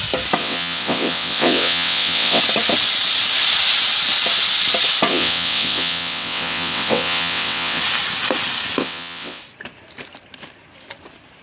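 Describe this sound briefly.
Minced camel meat frying and sizzling in a black steel pan over a wood fire, with a utensil clicking and scraping against the pan as it is stirred.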